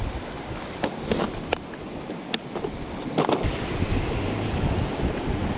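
Sea surf washing steadily over rocks, with some wind on the microphone. In the first few seconds there are about half a dozen sharp light clicks from handling fishing tackle: lures in a plastic tackle box and a metal snap clip.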